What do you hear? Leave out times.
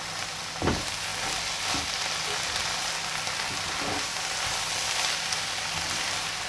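Sliced onions frying in butter and olive oil in a pan as they caramelize.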